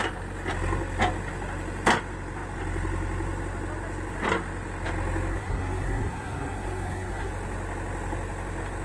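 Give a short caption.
JCB 3DX backhoe loader's diesel engine running with a steady low hum while the backhoe arm digs, with frequent sharp knocks and clanks at irregular intervals.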